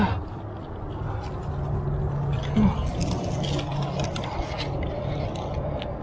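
A lead climber's rack of metal gear, carabiners and cams on the harness, clinking and jingling as he moves up the rock, with two short falling grunts of effort, one at the start and one about three seconds in, over a steady low hum.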